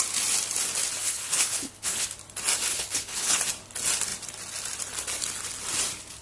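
Thin clear plastic bag crinkling and rustling in irregular bursts as it is pulled open and peeled off folded cloth pants, dying down about six seconds in.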